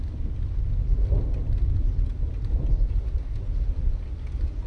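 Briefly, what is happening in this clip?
Thunderstorm ambience.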